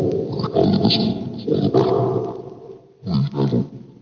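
Hell Box ghost box app sweeping through its sound banks: a rapid stream of chopped, garbled sound fragments, loud at first and fading, with a second short burst near the end.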